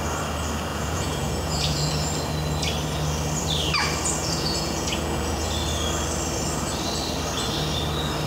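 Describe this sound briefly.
Small wild birds chirping and calling in the background.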